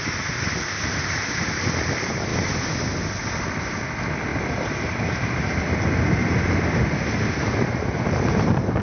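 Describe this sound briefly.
Steady rushing spray of a vehicle's tyres ploughing through flood water over the road, with the engine running underneath.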